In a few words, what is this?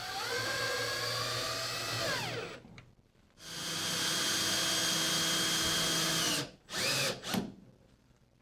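power drill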